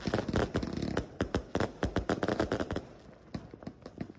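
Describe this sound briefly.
Odyssey 153-shot firework cake firing in rapid succession.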